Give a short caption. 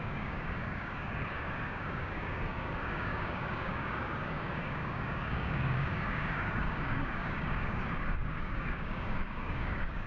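Jet airliner engines running at a distance, a steady rushing noise, with wind buffeting the microphone.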